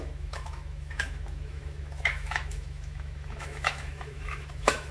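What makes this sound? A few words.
handling noise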